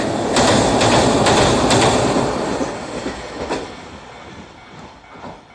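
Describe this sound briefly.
Hiroden 3700-series tram passing.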